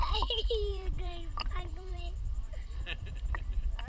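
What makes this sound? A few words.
toddler voice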